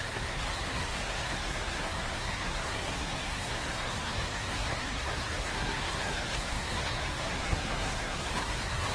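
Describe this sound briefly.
Steady rain falling, a fine even patter.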